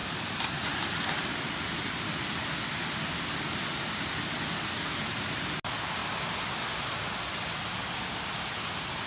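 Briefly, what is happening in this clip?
Steady rushing of a mountain creek flowing over rocks.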